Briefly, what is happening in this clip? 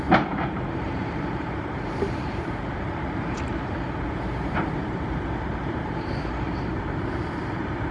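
Diesel engine of a Liebherr LTR 1100 telescopic crawler crane running steadily while it holds a yacht on its hook, with a few short sharp metallic knocks from steel gear on the work pontoon.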